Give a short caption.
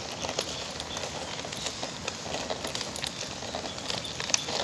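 Steady rain falling, a dense crackle of pattering drops.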